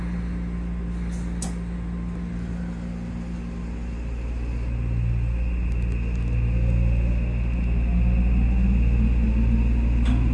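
Electric subway train pulling away from a station, heard from inside the car: a steady low rumble, joined from about halfway through by a motor whine that rises in pitch as the train gathers speed.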